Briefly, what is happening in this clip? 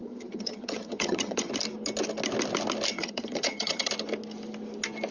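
Socket ratchet clicking in quick, uneven runs as an 18 mm nut is worked off the rear shock absorber's lower mounting bolt.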